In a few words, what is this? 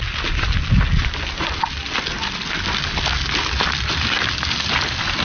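wind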